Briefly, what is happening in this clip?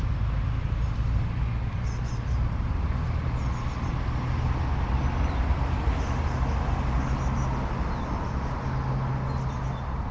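City street traffic: cars and other motor vehicles running and driving past.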